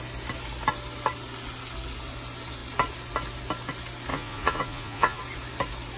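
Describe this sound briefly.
Cabbage and carrots sizzling in a frying pan while a utensil stirs them.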